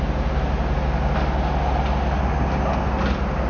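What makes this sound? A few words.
SUV engine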